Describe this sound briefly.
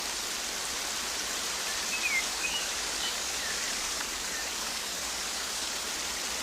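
Steady rushing of running water, with a few faint high chirps over it.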